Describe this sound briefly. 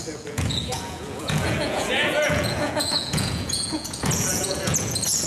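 Basketball game sounds in a gymnasium: a basketball bouncing on the hardwood floor, mixed with players' and spectators' voices, all ringing in the large hall.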